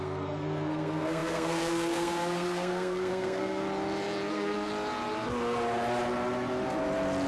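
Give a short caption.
Racing car engines accelerating hard past at full throttle.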